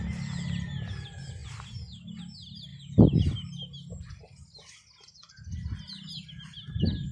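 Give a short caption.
Chickens clucking, with many short high calls throughout, over repeated bursts of low rumble on the microphone.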